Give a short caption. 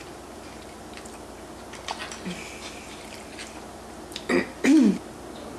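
Close-up eating sounds of pasta carbonara: chewing and slurping of spaghetti, with scattered short clicks of forks against the plate.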